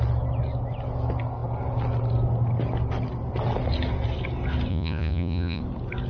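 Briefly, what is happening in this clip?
Outdoor ambience: a steady low hum with light rustling and scattered crunches of footsteps on wood-chip mulch.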